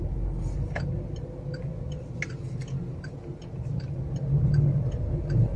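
A car's turn-signal indicator clicking about three times a second over the low rumble of the engine and road noise inside the cabin, while the car turns at a junction. There is a single louder knock near the end.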